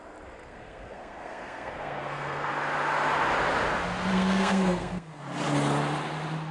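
Mercedes-Benz SLC 300 roadster's turbocharged four-cylinder engine and tyres passing close by: a steady engine note with tyre noise swells as the car approaches, breaks off sharply about two thirds of the way in, then swells again and fades as it goes by.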